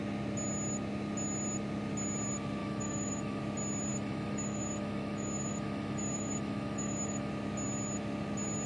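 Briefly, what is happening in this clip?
Komatsu excavator's six-cylinder turbo-diesel running steadily at high rpm, about 2,070 rpm, heard from inside the cab.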